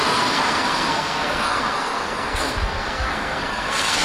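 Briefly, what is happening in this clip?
Steady city street traffic noise.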